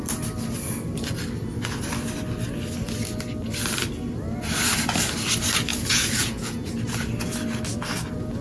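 Paper and sticker sheets being handled: light clicks and taps, with a rustle of stiff paper about two-thirds of the way through as a sticker sheet is lifted and turned, over a low steady room hum.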